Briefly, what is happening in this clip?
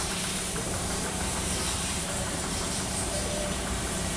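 Steady mechanical running noise, an even hiss over a low hum, from the Fastems pallet stacker system and shop machinery.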